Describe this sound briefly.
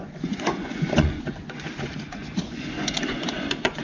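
Light, irregular metallic clicks and ticks as a wrench is worked on a tight fastener at the brake master cylinder.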